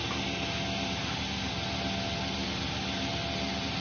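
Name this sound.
table saw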